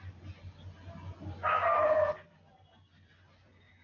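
A single high-pitched call, a little under a second long, about halfway through, over a faint steady hum.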